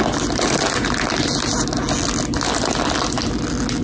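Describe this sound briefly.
Plastic snack bag of ketchup potato chips crinkling and crackling as it is handled and opened.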